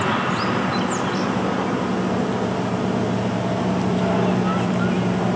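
Outdoor ambience: a steady low hum, with a few short, scattered bird chirps.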